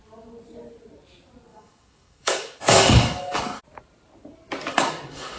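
A Nerf dart blaster firing: a small click, then a sharp snap with a deep thump and a short clattering tail, about two and a half seconds in. About two seconds later comes a quieter clatter of plastic clicks.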